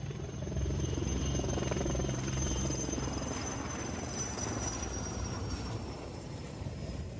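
Erickson S-64 Air-Crane firefighting helicopter flying overhead: a steady rotor beat with a high turbine whine that slowly falls in pitch as it passes. Loudest a second or two in, then slowly fading.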